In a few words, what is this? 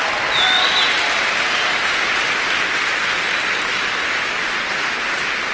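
audience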